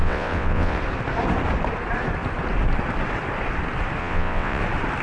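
Wind rushing over a helmet-camera microphone on a galloping horse, with the hooves thudding dully underneath.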